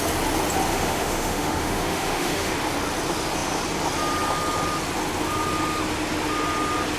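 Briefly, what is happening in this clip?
Heavy diesel construction machine running steadily.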